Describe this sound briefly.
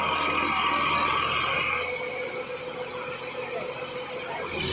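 Sonalika DI 745 III tractor's diesel engine running steadily under load while its rear rotavator churns through flooded paddy mud. The level drops and jumps back suddenly a few times.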